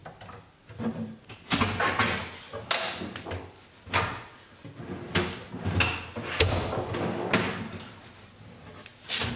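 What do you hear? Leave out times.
A wooden drawer on ball-bearing side-mount drawer slides is pulled out and pushed shut several times, each stroke a sliding rumble with clicks.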